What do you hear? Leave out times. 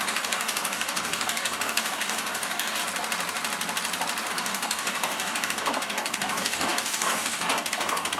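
Stone wet grinder running, its roller stones turning through thick batter in the steel drum with a steady rumbling churn.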